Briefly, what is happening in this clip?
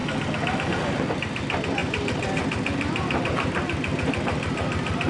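Engine idling steadily.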